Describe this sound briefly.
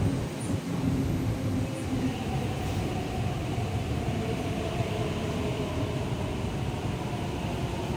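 Electric MTR East Rail Line train pulling into the platform and braking to a stop, with a continuous rumble of wheels on rail.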